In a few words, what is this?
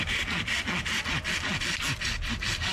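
hand saw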